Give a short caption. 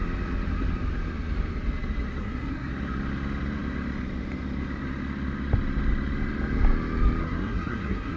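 Yamaha R1 sport bike's inline-four engine running and revving while riding.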